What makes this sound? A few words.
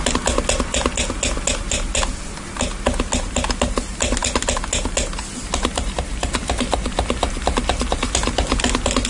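keyboard spacebar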